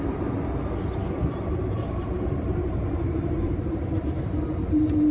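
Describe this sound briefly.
MTR M-train electric multiple unit running, heard from inside the carriage: a steady rumble of wheels and motors.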